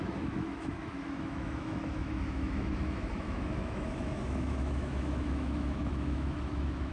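Steady low outdoor rumble with a faint hum running through it.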